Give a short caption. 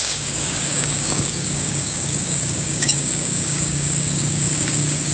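Short bursts of rustling as leaves and dry litter are handled on the ground.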